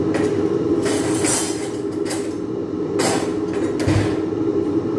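Kitchenware being handled: a run of short rustling scrapes and clinks of pans or dishes, with a low thump about four seconds in, over a steady hum.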